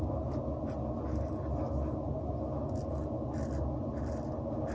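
Timeless stainless-steel safety razor with a Feather blade scraping through lathered stubble in short, repeated strokes, a crisp rasp with each pass.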